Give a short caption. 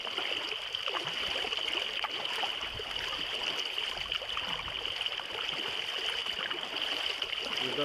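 Choppy lake water splashing and lapping against a small kayak's hull as it is paddled along, a steady run of small irregular splashes.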